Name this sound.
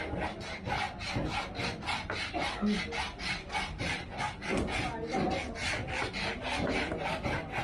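knife sharpening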